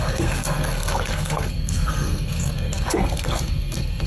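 A spatula stirring and scraping thick, wet egg halwa around a kadai: faint squelching and scraping strokes, with one louder scrape about three seconds in.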